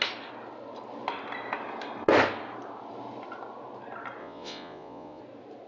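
Screws being backed out of an Ascom 9000 Plus repeater's metal cover with a screwdriver: several sharp metallic clicks and clinks, the loudest about two seconds in, a clank that rings briefly.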